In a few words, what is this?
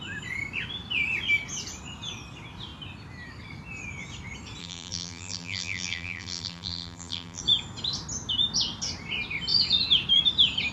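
songbird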